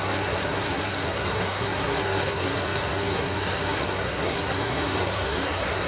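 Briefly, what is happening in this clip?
International 956 XL tractor's six-cylinder diesel engine running.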